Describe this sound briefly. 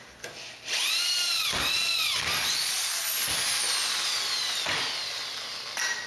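Electric hand drill boring through a square aluminium tube and its connector. It runs up in a few quick pulses, its whine rising and dipping.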